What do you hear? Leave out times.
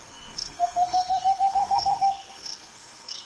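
Owl calling.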